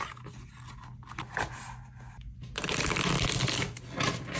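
Deck of printed game cards being shuffled by hand on a table: a few soft handling clicks, then a fast crackling riffle lasting about a second, about three seconds in.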